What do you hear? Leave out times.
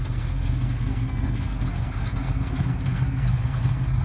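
V8 engines of a 1970 Plymouth Road Runner and a 1971 Hemi 'Cuda idling steadily with a deep rumble.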